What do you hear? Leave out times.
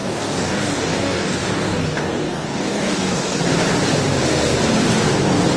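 Dirt-track modified race cars' V8 engines running hard as the pack laps the track, a dense, continuous racket of several engines at once.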